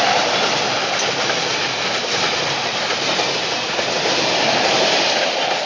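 Freight train of rail tank wagons rolling past at speed: a steady loud noise of wheels on the rails, easing off slightly near the end as the last wagons go by.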